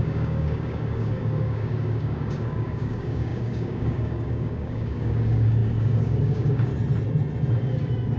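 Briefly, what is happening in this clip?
STOAG NF6D low-floor tram running between stops, heard on board: a steady deep rumble of wheels on rail.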